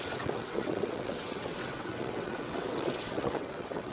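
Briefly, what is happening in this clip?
Wind buffeting the microphone of a camera mounted outside a vehicle driving on a gravel road, mixed with tyre and road noise and scattered knocks.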